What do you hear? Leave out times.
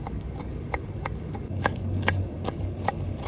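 Knife chopping on a wooden cutting board.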